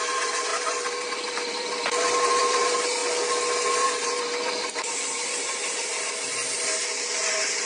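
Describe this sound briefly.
Bandsaw running with a steady hum while its blade cuts curves through a thick pine block.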